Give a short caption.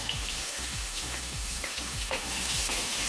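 Sliced shallots sizzling in hot oil in a wok, with a steady frying hiss. A wooden spatula scrapes and knocks against the pan in many short ticks as they are stirred.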